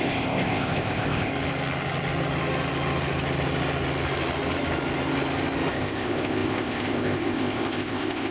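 Light helicopter flying slowly at low height: a steady drone of engine and rotors with a constant low hum.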